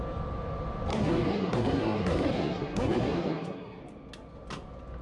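Firearm gunshots in rapid succession: four loud shots about half a second apart, from about a second in to three seconds in, each followed by a ringing tail, then a quieter fifth shot near the end. This is a timed drill fired for center-mass hits on a target.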